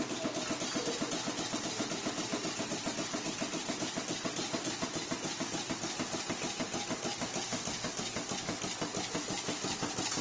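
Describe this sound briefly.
Homemade two-cylinder gamma-configuration Stirling engine running with a steady, rhythmic knock from its pistons and linkages.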